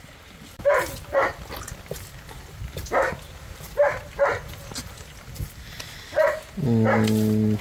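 A dog barking in short, sharp barks, mostly in pairs about half a second apart. About six and a half seconds in there is one long, low, steady call of about a second.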